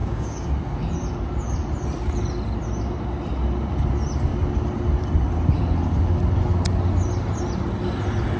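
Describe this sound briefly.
CAF Urbos 100 light rail tram approaching on a test run: a low rumble.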